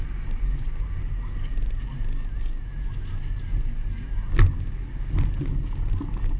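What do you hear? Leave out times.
Low, steady rumble of a truck driving slowly, with wind and road noise picked up by a GoPro strapped to the outside of the truck.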